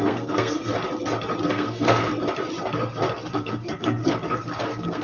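Wooden rolling pin stirring thick rice-flour dough in a metal pot: quick, irregular scraping and knocking against the pot's sides and base, over a faint steady hum.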